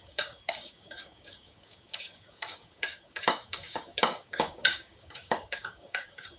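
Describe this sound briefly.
Metal spoon scraping and tapping ground crayfish off a ceramic plate and a spatula stirring thick soup in an aluminium pot. Irregular clinks, knocks and scrapes come in clusters.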